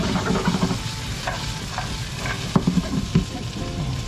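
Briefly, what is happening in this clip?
Edamame sizzling in a frying pan over high heat, with irregular clicks and knocks as they are stirred.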